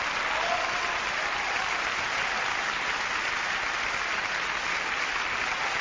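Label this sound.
applause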